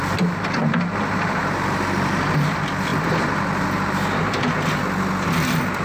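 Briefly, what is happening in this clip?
JCB backhoe loader's diesel engine running steadily as the backhoe digs a trench, with scattered knocks and scrapes of the bucket in the soil.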